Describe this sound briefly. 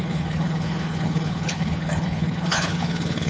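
Yanmar SV08-1 mini excavator's small diesel engine running steadily while its boom and arm are worked.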